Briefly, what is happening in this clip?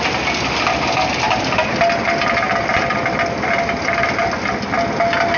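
Motorized corn sheller running steadily under load. Its engine hum is overlaid by a dense rattling crackle of cobs and kernels being threshed.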